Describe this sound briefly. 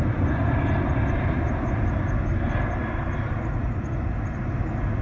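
Boeing 767-281 freighter's twin jet engines rumbling on the climb-out after takeoff, slowly fading as it draws away.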